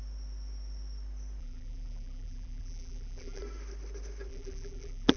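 Steady low background hum with a faint high-pitched whine above it, and a single sharp click about five seconds in.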